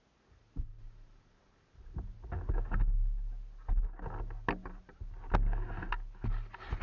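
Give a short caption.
A mountain bike moving off and riding down a rocky dirt trail. Sharp knocks and rattles from the bike jolting over bumps sit over a low rumble.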